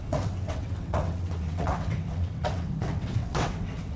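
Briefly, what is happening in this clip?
Bare feet tapping and pushing a soccer ball across a tiled floor.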